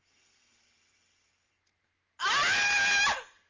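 A woman's high-pitched scream, about a second long and loud enough to distort, its pitch climbing at the start and then held.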